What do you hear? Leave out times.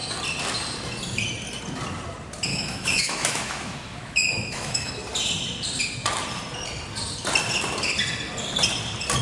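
Badminton play on a wooden gym floor: athletic shoes squeaking in short, high chirps as players move, and sharp racket strikes on the shuttlecock, many times over.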